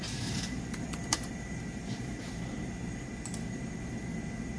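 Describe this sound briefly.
A few scattered computer keyboard and mouse clicks over a steady low hum with a faint high whine.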